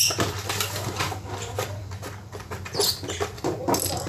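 Cardboard toy packaging being handled: scraping, rustling and light knocks of the box and its insert tray, loudest at the very start and again about three and four seconds in.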